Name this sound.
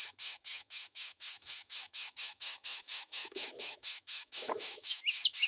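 insect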